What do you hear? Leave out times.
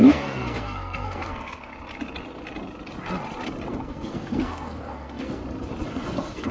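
A 300RR two-stroke dirt bike's engine being ridden, its revs rising and falling under throttle.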